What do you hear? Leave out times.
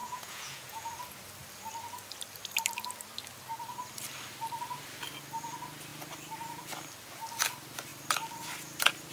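Seasonings poured into a glass bowl and stirred with a spoon, with scattered light clicks and clinks against the glass.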